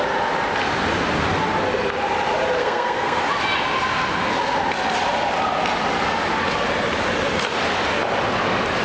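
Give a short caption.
Ice hockey game in a large, near-empty rink: a steady rushing noise of the arena and skating, with faint distant shouts from players and a few sharp stick-and-puck clicks.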